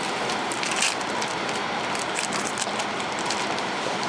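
Steady room hiss, with a few faint crackles and clicks from foil booster packs and trading cards being handled.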